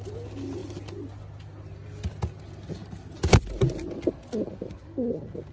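Fancy feather-footed pigeon cooing in low warbling phrases, with one sharp knock about three seconds in as the bird strikes the phone filming it.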